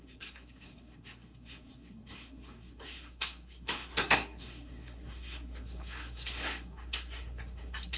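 A few short, sharp clicks and knocks between about three and a half and four and a half seconds in, over a steady low hum.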